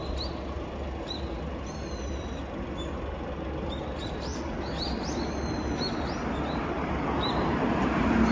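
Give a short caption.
Road traffic.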